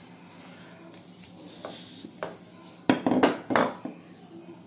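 Wooden rolling pin knocking and clattering on a stainless steel counter as it is put down: two small taps, then a quick cluster of loud knocks about three seconds in.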